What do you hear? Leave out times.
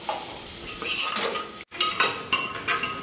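A steel ladle stirring and scraping mutton in an aluminium pressure cooker, knocking against the pot's sides in an irregular run of clanks with a short metallic ring. The mutton is being fried in the spice paste.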